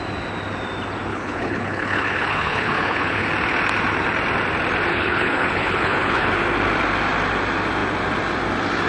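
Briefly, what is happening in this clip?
Outdoor ambience.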